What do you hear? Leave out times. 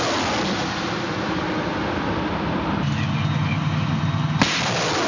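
Uragan multiple rocket launcher firing a salvo of 220 mm rockets: a loud, continuous roar of rocket motors.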